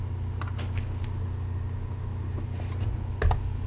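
Computer mouse clicks: three faint clicks early, then a louder double click about three and a half seconds in, over a faint steady low hum.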